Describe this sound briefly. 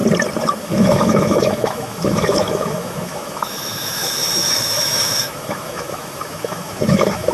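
Scuba diver breathing through a regulator underwater.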